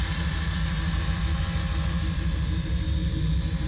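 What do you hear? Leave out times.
Synergy E5 electric RC helicopter in flight: a steady high-pitched motor and rotor whine over a low, unsteady rumble.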